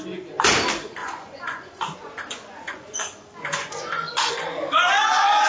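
Table tennis rally: the celluloid ball clicks off the rackets and the table about two to three times a second. Near the end the rally stops and voices break out as the point ends.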